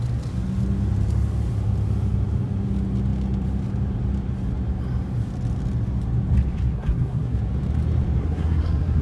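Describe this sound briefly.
Vehicle engine and road noise heard from inside while driving.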